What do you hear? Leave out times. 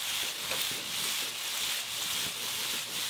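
Food frying in hot oil: a steady, crackling sizzle.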